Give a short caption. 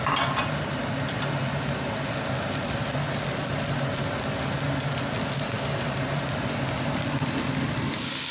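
Vegetables sizzling as they fry and are stirred in a pot.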